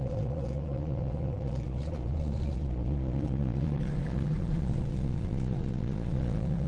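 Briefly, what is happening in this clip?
Engine of a Fiat 126 fitted with a 1,300 cc motor, heard from inside the cabin while driving.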